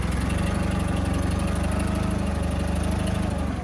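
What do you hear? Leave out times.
Propane-fuelled Clark forklift engine running close by, its pitch rising and falling as it drives carrying a bulk bag of sand.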